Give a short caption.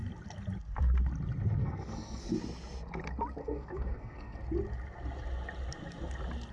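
Scuba regulator breathing underwater: slow breaths through the regulator with several bursts of exhaled bubbles rushing past, heard through the camera housing.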